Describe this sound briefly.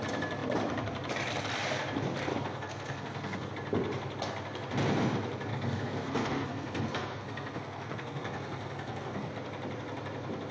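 Automatic round-bottle labeling machine running: a steady hum from its motors and slat conveyor.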